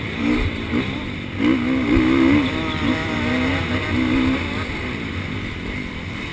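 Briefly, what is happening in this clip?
A motocross bike's engine heard from a helmet-mounted camera while the bike is ridden on the track. Its pitch rises and falls in spells as the throttle opens and closes.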